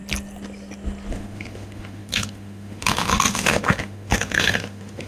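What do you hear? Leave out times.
Close-up chewing and crunching of crispy-coated fried chicken: many short crunches and wet mouth sounds.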